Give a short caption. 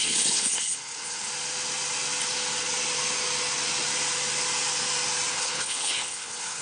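Angle grinder's cutting disc grinding through steel wire rigging cable over a steady motor whine.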